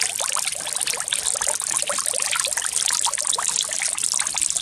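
Thin jet of water from a small solar-powered fountain pump trickling and splashing into a shallow birdbath basin, steady, with fine spattering splashes.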